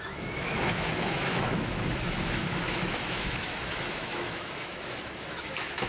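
Rumbling roar of concrete and debris crashing down as the lower part of a building is pulled down by hydraulic demolition. It swells about a second in and keeps rumbling, with a short rising tone at the very start.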